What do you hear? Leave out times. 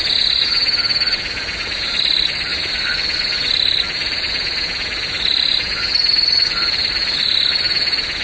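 Night chorus of frogs and crickets.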